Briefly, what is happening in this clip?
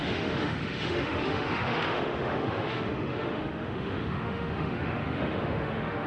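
Private jet's engines at takeoff power.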